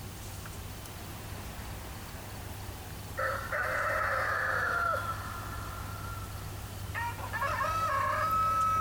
Patmos, Vagia, Griechenland - Morgenstimmung
Morgenstimmung in einem Talkessel, offen gegen das Meer.
Juni 2002 05:00 Uhr